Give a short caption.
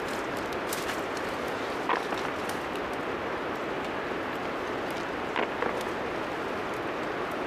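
Ripe coffee cherries being picked by hand from a coffee bush.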